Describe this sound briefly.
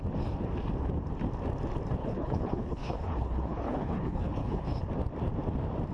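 Wind buffeting the camera microphone and mountain-bike tyres rolling over a dirt road make a steady rumble, with occasional faint clicks.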